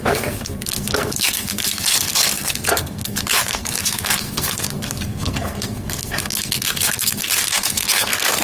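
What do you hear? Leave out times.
Trading card pack wrappers being torn open and crinkled by hand, in a run of irregular crackles.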